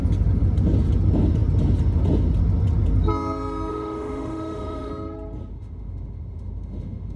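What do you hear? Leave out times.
Diesel locomotives rumble loudly past.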